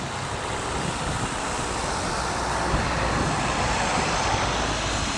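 Distant engine rumble, growing gradually louder, over a rough outdoor noise.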